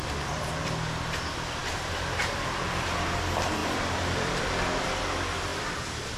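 Low rumble of road traffic that swells in the middle and eases off toward the end, with a few faint clicks over it.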